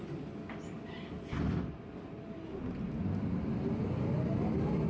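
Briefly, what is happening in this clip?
Cabin sound of a 2010 MAN Lion's Classic city bus with a CNG engine and ZF automatic gearbox.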